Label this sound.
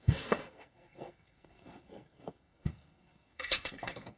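table saw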